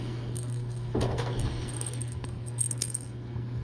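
A small bell jingling in short bursts, about four times, as a kitten bats and wrestles a toy, with soft rustling thuds of the play; a steady low hum runs underneath.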